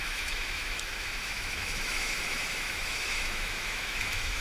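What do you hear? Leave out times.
Choppy sea water sloshing and splashing against a sea kayak's hull as it is paddled, with irregular low rumbles of wind on the microphone.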